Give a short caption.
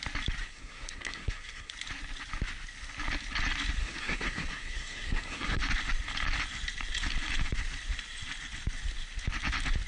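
Mountain bike on a rough dirt singletrack: irregular knocks and rattles as it bounces over roots and rocks, over a steady tyre rumble.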